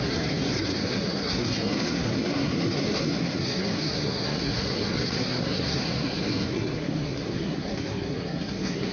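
Mercedes-Benz OF-1724 Bluetec 5 bus cruising, heard from inside the cabin: a steady engine drone with road rumble and rattling. A high steady whine drops out about six and a half seconds in and comes back near the end.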